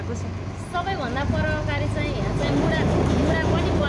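A woman talking, with a low steady rumble underneath.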